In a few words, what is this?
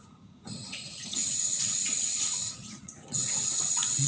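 water tap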